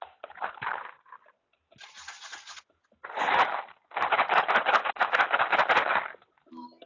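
Homemade paper plate ocean drum tilted and shaken, its loose filling rattling and rushing across the plates: a short spell about three seconds in, then a longer one of about two seconds. Light taps and clicks come before it.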